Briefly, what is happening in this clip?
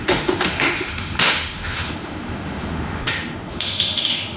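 Clicks and knocks of plastic and metal parts being fitted together while a pressure washer is assembled, as the spray wand is joined to the trigger gun and the hose is handled.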